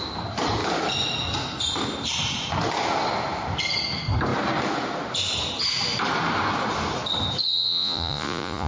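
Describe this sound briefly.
Squash rally: the ball being hit by rackets and smacking off the court walls and floor in quick succession, with frequent short squeaks of players' shoes on the wooden floor and a few heavier thuds.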